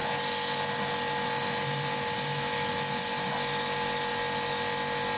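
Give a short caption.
Kärcher HD 5/15 C electric pressure washer running under load, its motor and rebuilt pump giving a steady whine, with the hiss of the high-pressure water jet swelling and fading over it.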